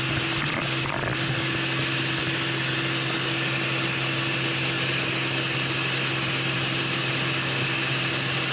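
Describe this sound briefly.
Steady drone of a single-engine light aircraft's piston engine and propeller, with wind rush, heard inside the cabin in flight. It holds one unchanging pitch throughout.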